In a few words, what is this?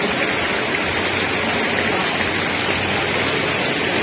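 stream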